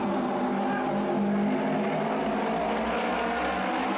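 Japanese auto race motorcycles, 600 cc twin-cylinder racing engines, running together at high revs as the pack laps the oval, blending into one loud, steady drone.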